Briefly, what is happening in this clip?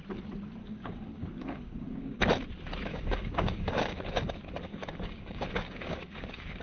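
Bicycle on the move, rattling with irregular clicks and knocks.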